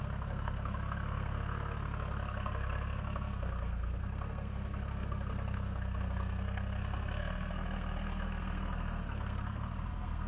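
Toyota 80 Series Land Cruiser engine running low and steady at crawling speed, its note shifting a few times as it works the 4WD up a steep rock step.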